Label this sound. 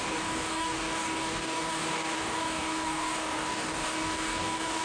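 RC plane motor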